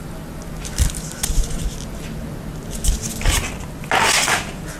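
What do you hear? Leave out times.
Gloved hands handling a cardboard box and its paper inserts: rustling, sliding and scraping of paper and card in short strokes.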